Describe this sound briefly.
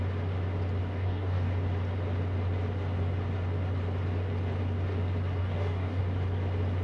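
A steady low hum under an even hiss, unchanging throughout.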